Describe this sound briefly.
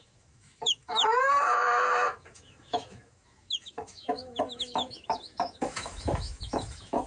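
A mother hen clucking rapidly and steadily, the brooding cluck a hen makes to her newly hatched chicks.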